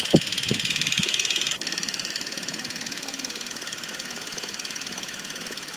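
Film-projector clatter effect from a Super 8 camera app: a fast, steady mechanical ticking with a few low knocks in the first second or so, the loudest about a third of a second in.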